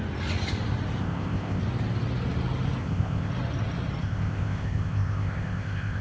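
A motor vehicle's engine running, a continuous low hum whose pitch drifts slowly and swells a little near the end.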